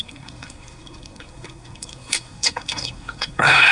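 A person chugging a drink from a can: small swallowing and liquid clicks, then a loud breathy 'ahh' of satisfaction near the end.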